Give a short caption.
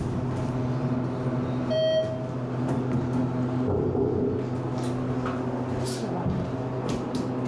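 ThyssenKrupp Synergy hydraulic elevator in motion, heard from inside the cab.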